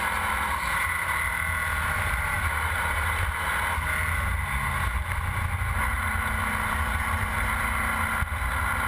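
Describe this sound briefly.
Formula Vee race car's air-cooled Volkswagen flat-four engine running hard, heard from the cockpit. Its pitch rises and falls as the car accelerates, brakes and shifts through the corners.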